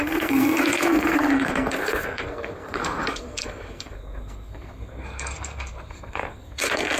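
A toddler's voice making a drawn-out hum for about the first two seconds, then scattered light clicks and taps as small hard round objects are picked up and dropped on a timber floor. A louder burst of noise comes in near the end.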